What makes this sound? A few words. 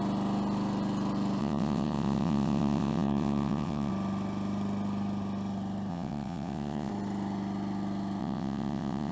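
lawn mower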